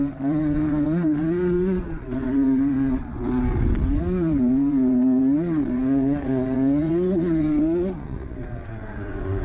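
Dirt bike engine being ridden, its pitch rising and falling over and over with the throttle. About eight seconds in the throttle eases off and the note falls away as the bike slows.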